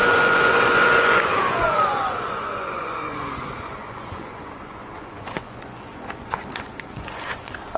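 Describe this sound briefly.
Samsung Power Stick Pro cordless stick vacuum running with a steady whine.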